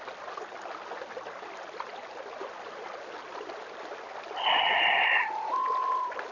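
A person breathing out audibly through the mouth, one breathy sigh about four and a half seconds in, released as the arms lower during a seated breathing exercise. A faint steady tone follows near the end.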